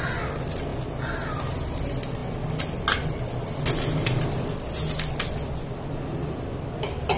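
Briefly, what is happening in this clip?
Scissors snipping dry agar agar strands over a stainless steel bowl.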